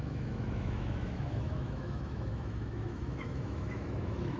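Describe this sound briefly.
City street traffic, mostly motorbike engines, making a steady low rumble.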